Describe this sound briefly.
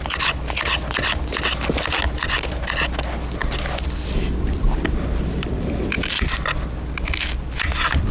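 Kitchen knife slicing a red pepper and tomatoes on a wooden cutting board.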